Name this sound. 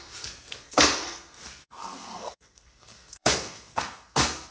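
high heels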